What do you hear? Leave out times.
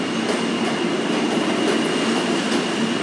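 New York City Subway R160-series train (R160A-2/R160B cars) pulling out and running past along the platform. Its wheels click over the rail joints against a steady high whine.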